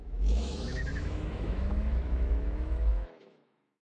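Car engine accelerating, its pitch climbing steadily for nearly three seconds before it cuts off suddenly.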